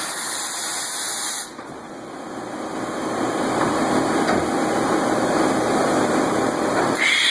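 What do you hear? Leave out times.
Matsuura MC-400H horizontal machining center running its cycle.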